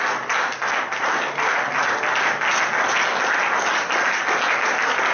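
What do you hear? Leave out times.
Church congregation clapping in praise, a dense, sustained round of applause with voices mixed in.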